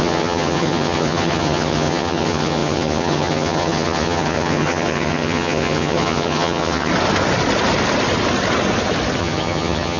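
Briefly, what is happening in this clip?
Moorland stream of peat-brown water rushing and splashing over rocks, a steady sound of running water.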